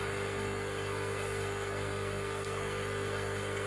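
Steady electrical hum with a faint hiss, unchanging throughout; no distinct handling sounds stand out.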